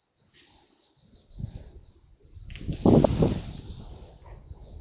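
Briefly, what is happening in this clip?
Crickets chirring in a steady, high, pulsing trill by the water.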